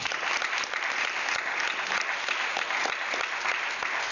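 Audience applauding, a dense patter of many hands clapping in welcome for a speaker who has just been introduced, thinning out near the end.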